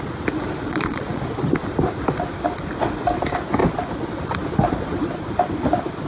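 Hand hoe chopping into dry, weedy ground: irregular sharp strikes with scraping, soil and debris pattering down.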